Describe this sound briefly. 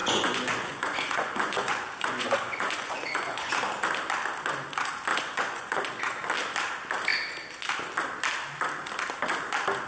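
Table tennis rally: the plastic ball clicking off rubber-faced bats and bouncing on the table, a fast run of sharp clicks with hardly a break.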